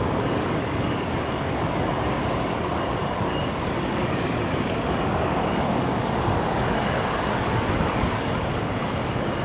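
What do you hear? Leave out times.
A steady rush of spray and wind as a Boeing 777 touches down on a wet runway.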